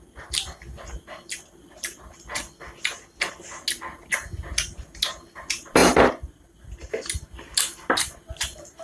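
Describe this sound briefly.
Close mouth sounds of a person eating rice and curry by hand: wet chewing and lip-smacking clicks, scattered irregularly.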